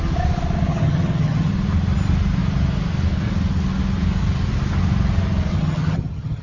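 Steady low rumble, like a moving vehicle or wind buffeting a phone microphone. It cuts off abruptly about five and a half seconds in, leaving a much quieter outdoor background.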